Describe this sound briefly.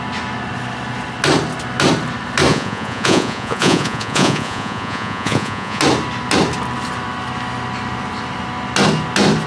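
A metal seatbelt buckle struck hard again and again against a car's side window glass, giving sharp knocks.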